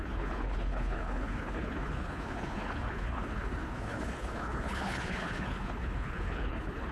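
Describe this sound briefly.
Road traffic on a city street: cars passing close by over a steady low rumble.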